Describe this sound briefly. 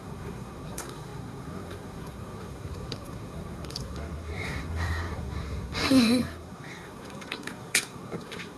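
A child slurping and chewing instant ramen noodles close to the microphone: quiet wet mouth clicks and smacks.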